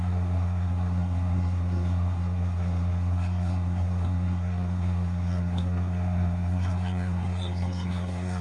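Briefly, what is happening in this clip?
Crawler bulldozer's diesel engine running steadily under load while pushing soil.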